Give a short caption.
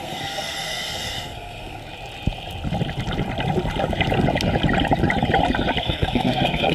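Scuba diver breathing through a regulator underwater: an uneven bubbling rumble of exhaled bubbles.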